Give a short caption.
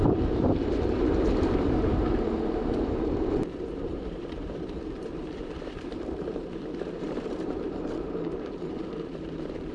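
Steady rushing wind and road noise from riding.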